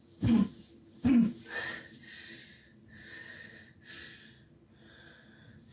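Two heavy thumps of blows landing on a mattress, about a second apart, followed by a man's heavy breathing, one breath roughly every second.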